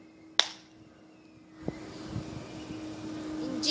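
A single sharp hand clap about half a second in, the second of the two worship claps given in prayer at a Shinto shrine.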